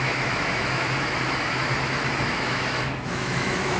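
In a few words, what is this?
milling machine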